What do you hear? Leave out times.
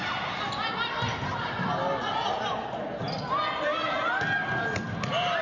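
Volleyball rally in a gym: sharp hits of the ball and sneakers squeaking on the court floor, with players and spectators calling out in the echoing hall.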